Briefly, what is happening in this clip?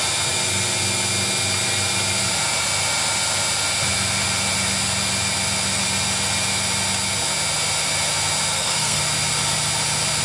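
CNC milling machine cutting a plastic enclosure lid with an end mill: a steady spindle whine and cutting noise, over a lower hum that shifts pitch a few times as the cut moves on.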